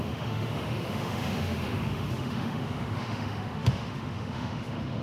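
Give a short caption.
Steady street traffic noise with a low rumble from passing vehicles.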